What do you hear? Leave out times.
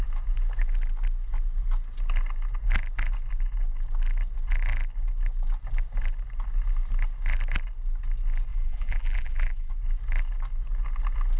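Land Rover Defender 90 driving through mud and puddles, heard from inside the cabin: a steady low engine and drivetrain drone with frequent knocks, rattles and splashes as the body jolts over the ruts and water and mud hit the windscreen.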